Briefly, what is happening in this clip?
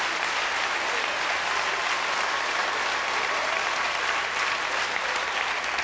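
Large audience applauding steadily, a dense clatter of many hands clapping at once.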